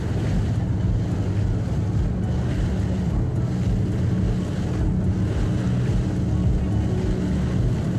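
Tour boat's engine running steadily underway, a low hum under the rush of wind and water.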